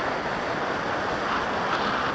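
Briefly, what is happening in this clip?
Airflow and motor-propeller noise picked up by a camera riding on an AXN Floater Jet RC foam plane in flight: a steady rushing hiss of wind over the microphone that swells briefly a few times.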